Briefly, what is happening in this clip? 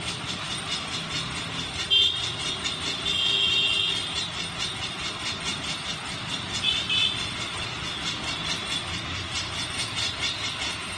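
Mixed road traffic of scooters, motorcycles, auto-rickshaws and cars passing close by, a steady run of small engines and tyre noise.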